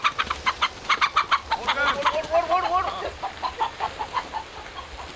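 Country chicken (nati koli) clucking in alarm while being chased. A fast run of sharp clucks starts just after the opening, then come a few drawn-out squawks that rise and fall in pitch, easing into slower, spaced clucks.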